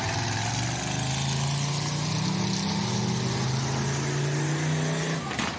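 Monster truck engine revving hard as the truck drives across the arena. The engine note climbs about a second in, holds, then drops off near the end.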